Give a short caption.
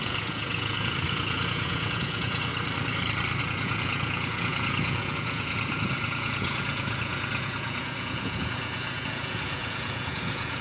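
Massey Ferguson tractor's diesel engine running steadily under load as the tractor pushes a leveling blade through loose gravel.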